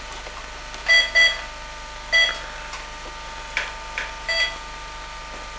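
Mobile phone keypad beeping as a number is dialled: about five short beeps at uneven spacing, with a couple of key clicks about three and a half seconds in.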